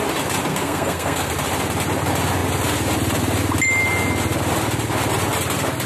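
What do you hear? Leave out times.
Heavy rain pelting a roof overhead in a loud, steady, dense patter.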